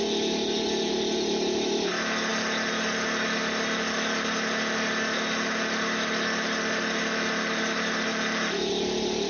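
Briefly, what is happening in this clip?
Vertical milling machine running.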